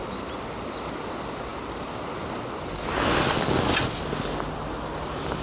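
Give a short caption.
Steady hiss of river flow.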